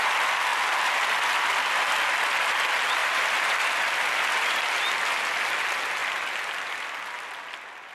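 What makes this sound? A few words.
applause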